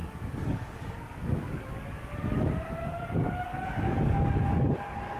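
Aircraft engine whine rising slowly in pitch from about one and a half seconds in, over gusts of wind buffeting the microphone.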